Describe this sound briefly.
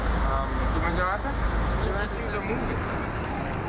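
Busy city street traffic noise, dense and steady.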